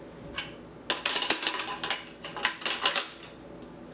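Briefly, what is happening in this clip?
Metal-on-metal clicks and clatter as parts of a Nemesis Arms ANSR bolt-action rifle are handled and fitted together by hand, with the bolt worked at the action. Scattered sharp clicks with several runs of quick rattling clicks.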